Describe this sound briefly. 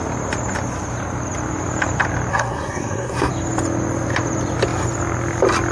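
Crickets chirping steadily, with scattered sharp clicks and knocks.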